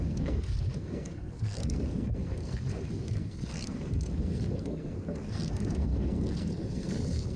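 Canoe paddling: paddle strokes splashing in the water about every two seconds, over a steady rumble of wind on the microphone.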